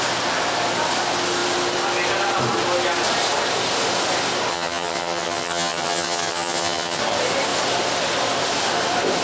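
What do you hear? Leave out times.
Kitchen ambience: indistinct background voices over a steady hiss of running tap water, with a few sharp clicks and knocks.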